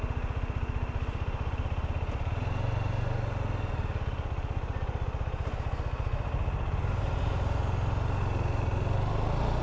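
Motorcycle engine running steadily at low revs as the bike creeps along, with a dense low, even firing beat.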